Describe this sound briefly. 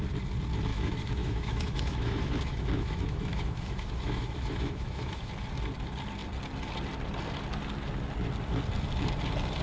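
Wind buffeting the microphone of a handlebar camera on a moving road bike, with tyre noise under it. The tyres roll over brick pavers.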